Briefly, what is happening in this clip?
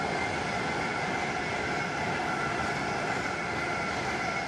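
Double-headed LMS Stanier Black Five 4-6-0 steam locomotives passing with their train.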